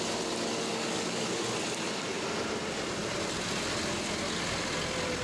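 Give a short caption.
Large farm tractors driving past one after another, their diesel engines running with a steady drone over tyre noise. A blue New Holland goes by first and the next tractor follows close behind.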